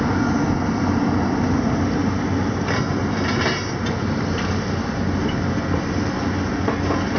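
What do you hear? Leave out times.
JCB and Hitachi demolition excavators working: diesel engines running steadily under load, with crunching, scraping and clanking of concrete and metal debris as their grabs and shears work the rubble.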